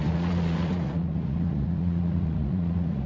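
Steady road noise inside a car driving in heavy rain: a constant low drone from the engine and tyres under the hiss of rain and road spray on the windscreen. The hiss thins out about one and a half seconds in.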